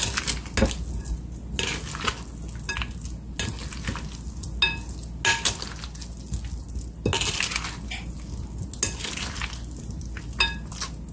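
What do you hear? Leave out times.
Wooden spatula tossing potato salad with mayonnaise in a glass mixing bowl: irregular knocks and clinks of wood against glass, several with a short glassy ring.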